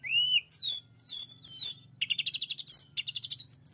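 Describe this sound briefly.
Hill blue flycatcher (tledekan gunung) singing almost without pause: a rapid, varied stream of high whistled notes, slurs and quick trills.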